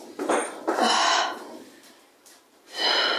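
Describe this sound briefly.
A person breathing hard after exercise.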